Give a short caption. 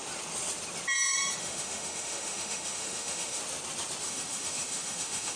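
Long freight train of open coal wagons rolling past, its wheels on the rails making a steady noise.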